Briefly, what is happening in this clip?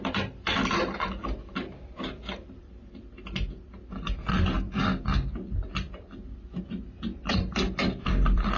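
Small hex key clicking and scraping at the handle adapter of a chrome Moen shower valve trim, with irregular light clicks, rattles and handling noise as it is worked.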